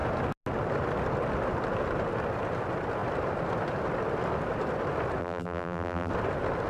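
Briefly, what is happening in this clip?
Waterfall cascading over rocks.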